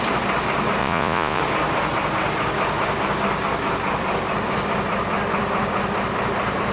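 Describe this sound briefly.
Boat engine idling steadily with an even low throb.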